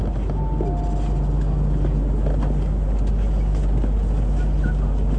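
Interior of an MTR Kwun Tong Line Q-train car while running: a steady low hum and rumble from the air-conditioning and running gear. A short high-then-low two-note tone sounds near the start.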